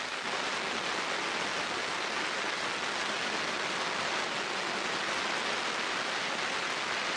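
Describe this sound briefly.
Summer rain shower falling steadily and evenly.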